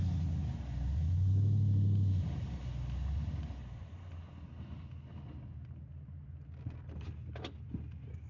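2005 2500 HD plow truck's engine running as the truck backs up, heard from inside the cab. The loud low hum eases off about two and a half seconds in and settles to a quieter, steady run, with a few sharp clicks near the end.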